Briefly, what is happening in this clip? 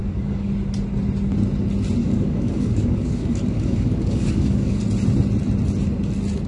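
A passenger train running, heard from inside the coach.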